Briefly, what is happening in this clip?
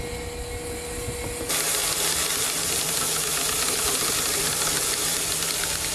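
Fishing boat's engine and rope-hauling capstan winch running with a steady low hum and a steady whine.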